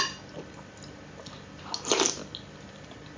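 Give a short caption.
Eating sounds: a metal spoon clinking and scraping in a glass dish of macaroni soup, and chewing.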